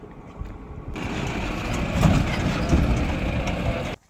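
A goods truck passing close by: its engine and road noise swell over the first second and then stay loud and steady.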